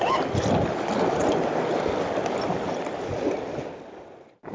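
Sea water washing against shoreline rocks as a steady, low wash with a few faint ticks, fading out to silence about four seconds in.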